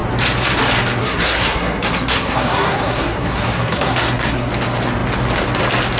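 Printed sandwich-wrapping paper crinkling and rustling in irregular bursts as it is folded around a focaccia sandwich, over a steady low hum.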